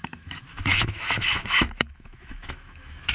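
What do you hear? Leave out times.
Strong wind rumbling on the microphone and water rushing along the hull of a heeled sailboat driving through a steep chop in 18–22 knot winds.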